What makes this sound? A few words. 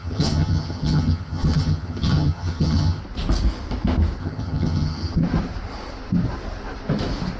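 footsteps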